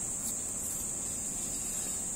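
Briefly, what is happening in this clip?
A steady high-pitched background whine, with a few faint light ticks from paper strips being folded and handled.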